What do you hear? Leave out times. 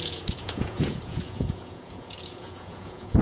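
Short hisses from an aerosol spray-paint can, mixed with irregular scraping, rubbing and knocks of a cardboard box being handled.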